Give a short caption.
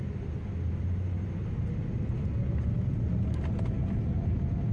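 A Boeing 787 Dreamliner's turbofan engines spooling up for take-off, heard from inside the cabin.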